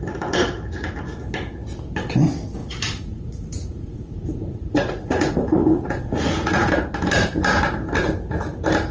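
Small screws being set and driven into an aluminium case cover with a small screwdriver: scattered light metallic clicks and scrapes, busier in the second half.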